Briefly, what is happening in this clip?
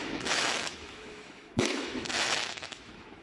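Aerial fireworks going off in sequence.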